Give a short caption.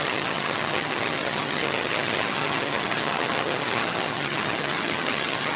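Long strings of firecrackers going off as a dense, unbroken crackle, the plough-firecracker barrage (犁炮) set off ahead of Mazu palanquins in a temple procession.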